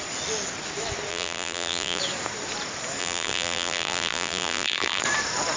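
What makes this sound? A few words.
insect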